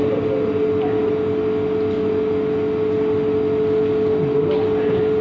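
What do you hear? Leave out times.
Loud, steady machine hum with one strong, unchanging pitch and fainter tones around it, with a few faint clinks of a metal spoon against a plate.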